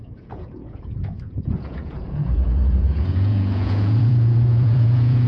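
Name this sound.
outboard motor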